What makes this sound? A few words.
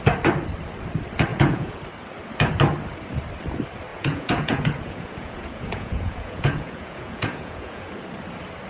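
knocking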